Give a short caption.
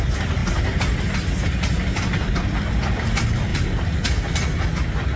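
Freight train of covered hopper cars rolling past: a steady heavy rumble of the wheels on the rails with rapid clicking of wheels over the rail joints.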